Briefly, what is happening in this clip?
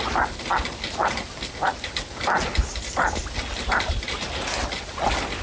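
A flock of ducks calling faintly on the water.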